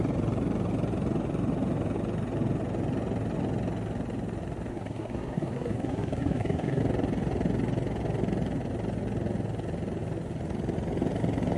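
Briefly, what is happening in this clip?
Helicopter running steadily, a loud continuous drone.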